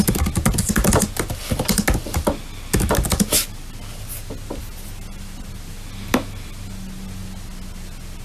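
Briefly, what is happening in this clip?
Typing on a laptop-style keyboard.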